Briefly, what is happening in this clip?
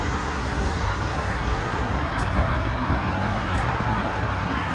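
Steady hum of distant road traffic, an even rumble with no distinct events.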